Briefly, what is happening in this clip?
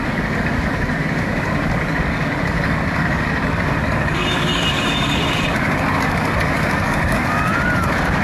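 Miniature steam locomotive and its loaded riding cars running along the track, a steady rumble that grows louder as the train approaches.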